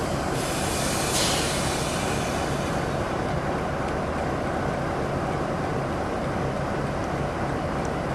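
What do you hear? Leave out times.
Class 47 diesel locomotive's Sulzer V12 engine idling with a steady low hum.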